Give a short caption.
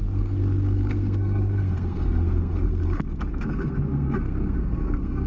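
Briggs & Stratton LO206 single-cylinder four-stroke kart engine at racing speed.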